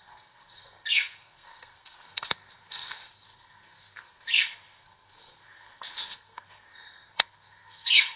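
Budgerigars calling: three loud, short, harsh chirps about three and a half seconds apart, with softer chirps between them, and a single sharp click near the end.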